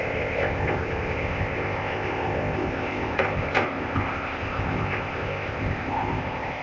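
Caterpillar hydraulic excavator's diesel engine running steadily as the machine swings and dumps a bucket of soil into a dump truck, with a few sharp knocks, the loudest near the middle.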